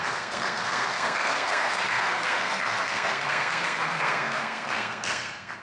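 Audience applause in a hall, a steady patter of many hands clapping that fades away near the end.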